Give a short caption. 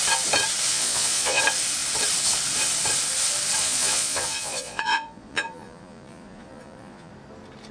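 Julienned carrots stir-frying in hot oil in a nonstick pan over medium heat: a steady loud sizzle with frequent light knocks and scrapes as they are stirred.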